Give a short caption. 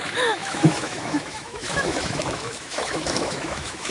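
Kayak paddles dipping and splashing and water washing against a plastic kayak hull.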